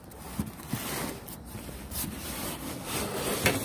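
Cardboard shipping box being turned and slid across a patio table, rubbing and scraping, with a few light knocks, the sharpest near the end.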